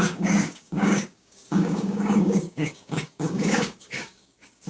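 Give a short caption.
Dogs play-growling while wrestling.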